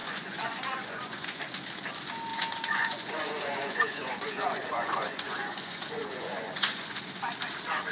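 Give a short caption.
Two wood-frame houses fully ablaze, burning with a steady rushing noise and scattered sharp cracks and pops from the burning timber.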